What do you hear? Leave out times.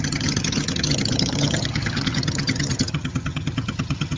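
Engines of a group of cruiser motorcycles running loud, with a low pulsing rumble as the bikes pull away and ride one after another.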